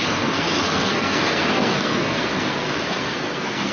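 Steady rush of city street ambience, mostly distant traffic, easing off slightly toward the end.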